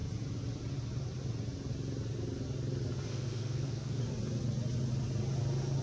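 A steady low engine hum, like a motor vehicle idling, running without a change in pitch and growing slightly louder near the end.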